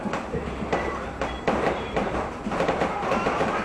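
Passenger tram running, heard from inside the car: a steady low rumble with irregular clicks and knocks scattered through it.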